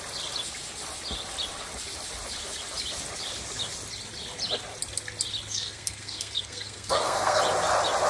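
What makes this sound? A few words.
hose spray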